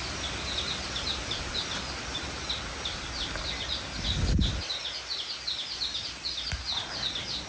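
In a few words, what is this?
bird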